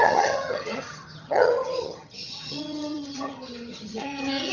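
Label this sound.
voice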